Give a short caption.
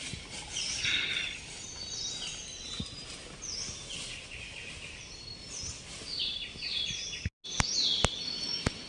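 Several forest birds chirping and calling in short, quick, falling notes, with scattered rustles and snaps of leaves and bamboo stems as someone pushes through undergrowth.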